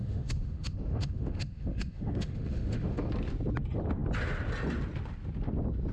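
Club hammer striking old bricks and mortar of a soldier course to break it out: a series of sharp knocks, about two to three a second, with a short gritty rush of loosened brick and mortar about halfway through.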